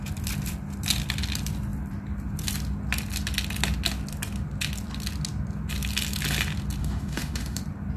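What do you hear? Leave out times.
Lumps of chalk crushed and crumbled between the fingers: irregular dry crunches and crackles. A steady low hum runs underneath.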